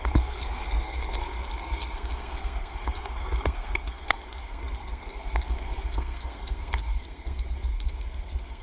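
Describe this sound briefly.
Wind buffeting the camera's microphone as a low, uneven rumble.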